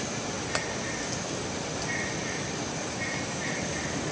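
Steady chirring of night insects such as crickets, with two light clicks in the first second.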